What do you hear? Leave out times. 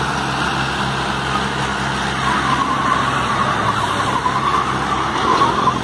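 Diesel tractor engines running steadily under load as one tractor tows another hauling a loaded sugarcane trolley, with road noise from passing traffic.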